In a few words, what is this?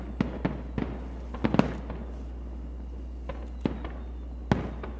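fireworks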